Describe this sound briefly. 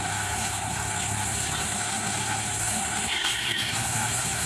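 Diesel tractor engines, a Swaraj 744 FE towing a Mahindra tractor and its stuck, sugarcane-loaded trailer, working hard under load.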